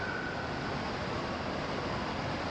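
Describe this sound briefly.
Steady rushing and splashing of water from an indoor water park's lazy river and water features, with faint voices in the background.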